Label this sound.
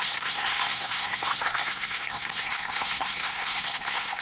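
broom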